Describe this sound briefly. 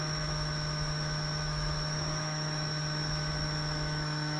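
Motor and propeller of a radio-controlled canard model plane running at a steady throttle in flight: a steady drone with a thin high whine above it that dips slightly in pitch now and then, over an uneven low wind rumble on the microphone.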